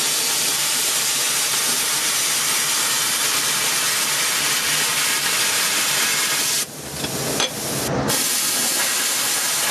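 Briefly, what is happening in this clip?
Plasma cutter cutting quarter-inch steel plate.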